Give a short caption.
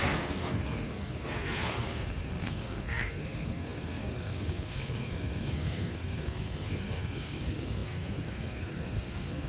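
Steady insect chorus: a continuous high-pitched drone that never lets up.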